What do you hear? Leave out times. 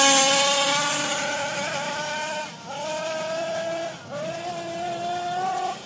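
Nitro RC car's small glow engine revving up and down in repeated bursts as it is driven, the pitch climbing and falling with the throttle.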